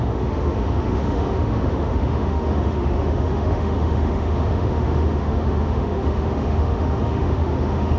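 Cab noise of a semi truck cruising on the highway: a steady low diesel engine drone under even tyre and road noise.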